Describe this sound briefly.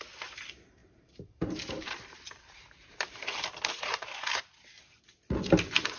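Scissors snipping through newspaper in irregular runs of cuts, with the paper rustling as it is turned in the hand.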